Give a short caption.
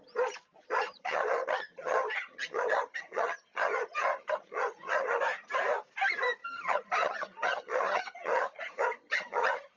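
Several shelter dogs in kennel pens barking and yipping at once, the barks overlapping with hardly a pause.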